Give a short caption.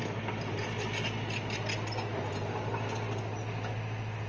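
Heavy diesel engine of construction machinery running steadily.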